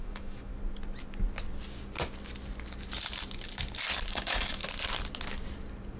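Foil trading-card pack wrapper crinkling and tearing open in a few sharp crackling bursts about three to four and a half seconds in. Before that come light clicks of the cards being handled.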